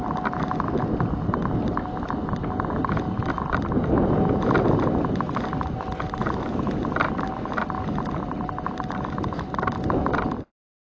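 Orthoquad ES950 electric mobility scooter travelling along a concrete sidewalk: a steady thin whine over a dense rattle and rumble from the wheels and body on the pavement. It cuts off suddenly near the end.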